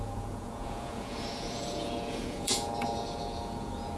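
Steady hum of a tool and cutter grinder in a workshop, with a single sharp metallic click about two-thirds of the way through as the milling cutter is handled at the tooth rest.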